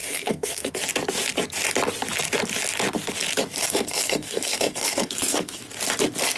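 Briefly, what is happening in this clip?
Hands squeezing and kneading slime, making dense runs of quick crackling pops and squelchy clicks.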